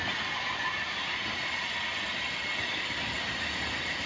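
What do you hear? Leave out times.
Long freight train rolling slowly past, steel wheels squealing steadily against the rails, with a little clickety-clack.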